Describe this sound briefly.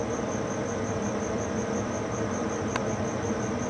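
Crickets chirping: a high, steady, rapidly pulsing chirp with even spacing, over a low steady hum.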